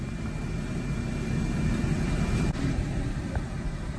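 Low, steady rumble of a van moving slowly, engine and tyre noise heard from inside the cabin.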